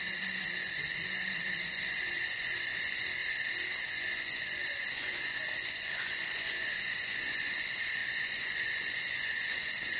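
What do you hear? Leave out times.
Evening chorus of crickets chirping steadily, a high, even, fast-pulsing trill that does not let up.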